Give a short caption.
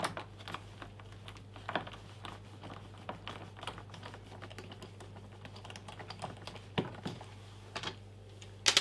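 Irregular run of small clicks and taps from hands and a screwdriver working on the plastic housing of a Biltema LBS 2600 leaf blower/vacuum as its screws are undone and parts handled.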